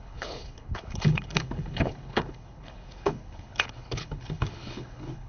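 Irregular footsteps on asphalt mixed with short clicks and knocks from handling as the rear door of a BMW X5 is opened.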